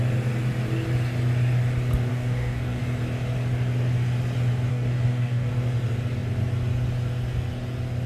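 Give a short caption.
Steady low drone of a boat engine on the river, running evenly, with a few light knocks.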